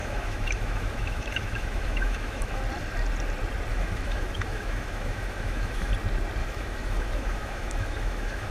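Creek water flowing, heard through a camera's underwater housing: a steady muffled rumble with scattered faint ticks.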